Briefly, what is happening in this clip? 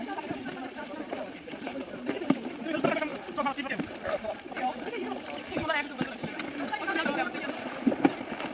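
Many voices talking at once, a general background chatter with no clear words.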